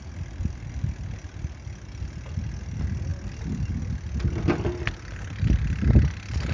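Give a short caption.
A bicycle ridden over brick paving. Low gusts of wind buffet the microphone, and the bike gives off clicks and rattles.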